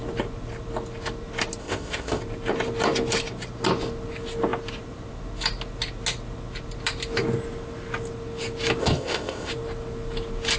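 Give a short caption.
Small mounting screws being started by hand into a washing machine timer's metal mounting plate: light, irregular metallic clicks and taps of fingers, screws and plate, over a faint steady hum.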